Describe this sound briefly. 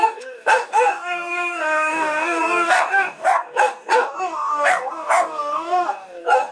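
Dog howling.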